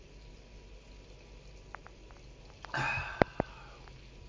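A wine glass set down on a cloth-covered table: two sharp knocks about three and a half seconds in, with a short breathy sound just before them, after a quiet start with a few faint clicks.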